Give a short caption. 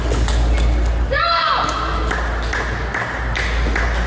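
Table tennis ball clicking off rubber paddles and the table in a rally.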